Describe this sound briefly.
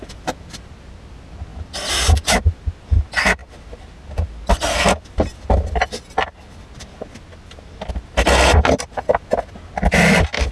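Workshop handling sounds: scattered light knocks and clicks, with several short scraping or rubbing bursts, as MDF panels are moved and positioned on a wooden desk top.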